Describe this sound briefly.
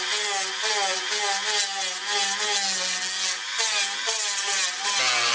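Rotary tool spinning a wire brush against a corroded diecast metal car body: the motor's whine wavers in pitch as the brush is pressed and eased, over a steady scratchy hiss from the bristles.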